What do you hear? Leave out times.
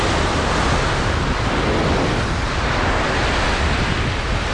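Rough sea surf surging and washing over the rocks below, mixed with wind buffeting the microphone.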